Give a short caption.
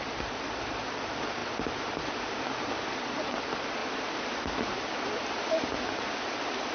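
Steady rain falling, a continuous hiss with many irregular sharp drips and taps scattered through it.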